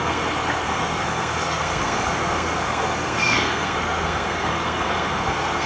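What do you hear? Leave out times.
Small birds chirping.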